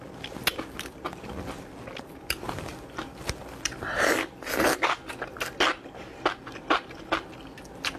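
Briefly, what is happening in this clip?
Close-miked eating of extra-spicy enoki mushrooms in chili-oil broth: a steady run of short, wet mouth clicks from chewing. Four longer slurps of the mushroom strands come at intervals through it.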